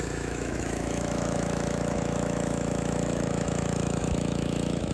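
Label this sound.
snowblower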